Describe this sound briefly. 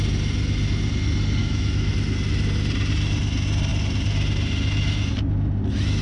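Cordless drill running steadily, spinning a 320-grit sanding disc on a backing plate against the edge of an aluminium alloy wheel rim to refine sanded-out kerb damage. Under the steady motor hum, the sanding scrape cuts out briefly several times as the disc comes off the rim.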